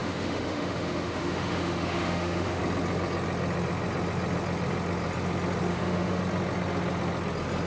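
Tractor engine running steadily at low revs, heard from inside the cab.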